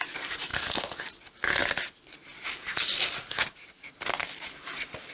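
Screw cap being twisted off a glass bottle of leather dye by gloved hands, the dried dye crusted on the neck and threads crunching and crackling in short scratchy bursts, about one a second.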